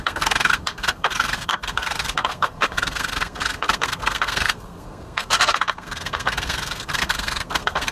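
Chef's knife chopping a pile of parsley on a wooden cutting board: a quick run of blade knocks on the board, a short break a little past halfway, then another run that stops shortly before the end.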